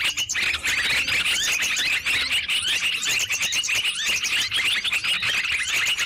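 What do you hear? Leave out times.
Lure-call recording of yellow-vented bulbuls (trucukan): loud, dense, unbroken chattering calls, a bird-trapping lure track played to attract the birds.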